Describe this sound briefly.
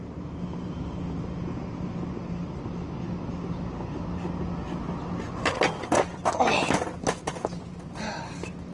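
Skateboard on concrete during trick attempts.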